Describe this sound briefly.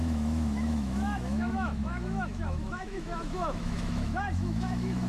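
Off-road buggy's engine revving hard in two long surges as it tries and fails to climb a muddy slope under power.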